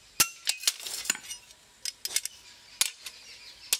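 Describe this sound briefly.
Sharp metallic clinks and knocks of steel on steel, about twenty at irregular spacing, each ringing briefly, as a sword blade is clamped and levered in a hand jig on a railway-rail anvil.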